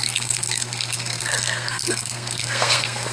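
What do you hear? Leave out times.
Pop Rocks candy crackling and popping in a mouth: many small, irregular snaps and clicks over a steady low hum.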